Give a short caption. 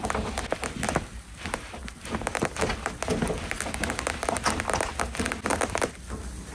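Footsteps crunching in snow.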